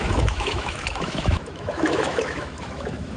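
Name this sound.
wind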